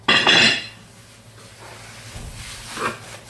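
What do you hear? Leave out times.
Kitchen dishes clattering on a counter.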